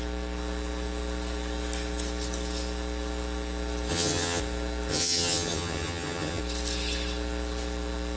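Steady electrical mains hum with a stack of overtones, carried through the sound or recording system. A faint brief rustle comes about four and a half seconds in.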